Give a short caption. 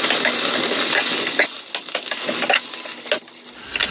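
Scattered light clicks and taps.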